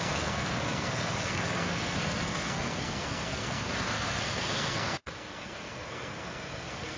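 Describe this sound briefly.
Heavy diesel trucks and other road traffic going by, engines running steadily.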